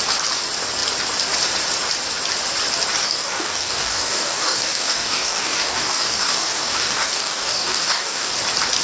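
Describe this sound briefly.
Steady rain falling and pattering on surfaces, with scattered sharper drips.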